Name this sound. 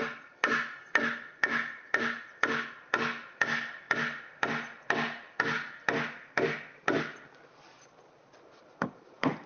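wood striking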